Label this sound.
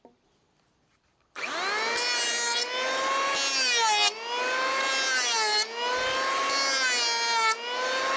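electric planer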